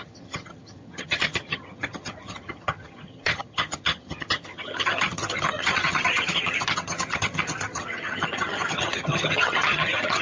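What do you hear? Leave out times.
Chef's knife chopping vegetables on a wooden cutting board.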